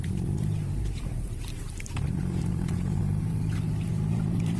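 A steady low motor drone that dips briefly about two seconds in and then comes back, with faint scattered clicks and splashes.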